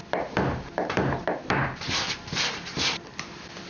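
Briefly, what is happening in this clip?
A run of close-up kitchen preparation sounds.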